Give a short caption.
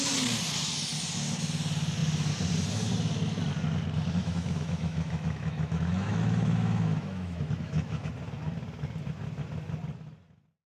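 Light super stock pulling tractor's turbocharged diesel engine running loud under load.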